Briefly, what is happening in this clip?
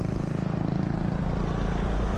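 Steady low rumble of a motor vehicle's engine running close by, heard over wind noise on the microphone of a moving bicycle.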